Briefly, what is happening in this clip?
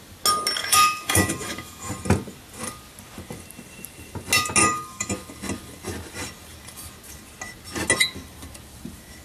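Metal valve-train parts clinking: valve springs and collars being seated on a shovelhead cylinder head, and a C-frame valve spring compressor being fitted over it. A series of separate sharp clinks and clicks, some ringing briefly.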